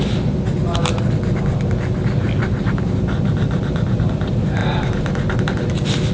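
Pen scratching on spiral-notebook paper in short strokes as someone sketches, over a steady low hum.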